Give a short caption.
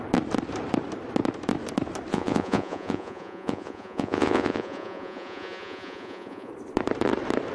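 Aerial fireworks display.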